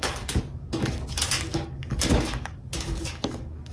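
A tarot deck being shuffled by hand: a run of soft, irregular papery slides and taps of cards, with one louder tap a little past halfway.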